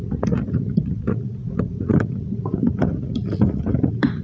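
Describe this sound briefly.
Metal spoon and hands scraping and tapping on a plastic food container and plates: many small clicks and scrapes over a steady low hum.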